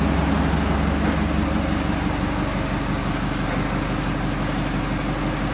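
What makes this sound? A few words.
diesel locomotive engine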